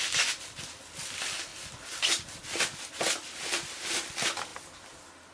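Plastic bubble wrap crinkling and crackling irregularly as a cardboard box is pulled out of it by hand.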